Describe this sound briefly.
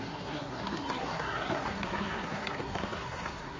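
Garden-scale model train heard from a camera riding on it.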